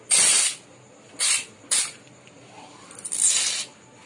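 Aerosol can spraying white foam in four short hissing bursts, the first and last a little longer than the two in between.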